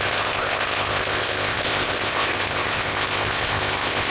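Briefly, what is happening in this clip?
Steady rain falling on trees, grass, a dirt path and puddles, an even hiss.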